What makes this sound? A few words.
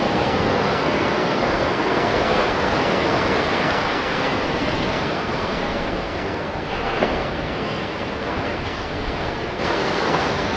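sea waves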